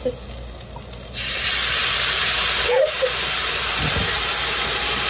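Sauce-coated food sizzling in a hot pan. The sizzle starts suddenly about a second in, as condiment sauce hits the hot pan, then holds steady.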